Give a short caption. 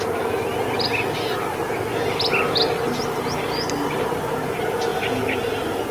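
Small birds chirping in many short, quick downward-sweeping notes over a steady, unchanging drone of insects.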